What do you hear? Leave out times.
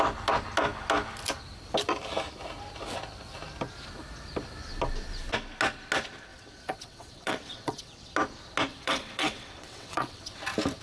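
A metal chisel driven into a bamboo pole by blows from a wooden club, each blow making the hollow bamboo ring.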